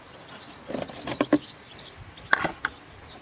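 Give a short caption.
Hands working the plastic air-intake parts of an Audi A8 D3 engine bay loose.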